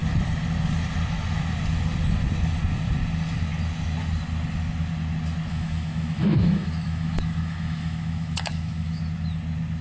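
Yanmar AW70 combine harvester's diesel engine running at a steady low drone. The drone cuts in after a half-second gap of silence at the start. A brief louder sound comes about halfway through, followed by a few sharp clicks.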